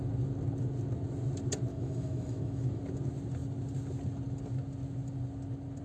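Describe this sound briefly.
Car engine and tyre noise heard from inside the moving car, with a steady hum underneath.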